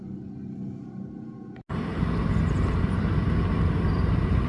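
Steady hum of a ride-on greens mower's engine, cut off abruptly about one and a half seconds in. A louder, even low rumble follows.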